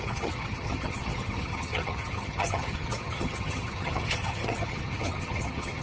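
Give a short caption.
Massey Ferguson 7250 tractor engine running steadily, driving a Redlands round baler through its PTO shaft, with scattered light clicks and rattles from the baler's chains and rollers.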